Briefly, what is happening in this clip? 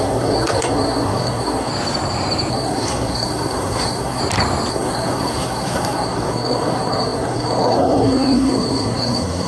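Crickets chirring steadily in the background, with a few sharp clicks and light knocks scattered through as the paddle and kitchen scale are handled.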